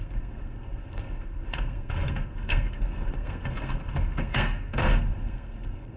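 A few handling clicks and knocks, the sharpest about three-quarters of the way through, followed by a short scrape, over a low steady hum.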